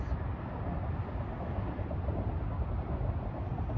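Traffic on an elevated highway: a steady rush of passing vehicles with a heavy low rumble.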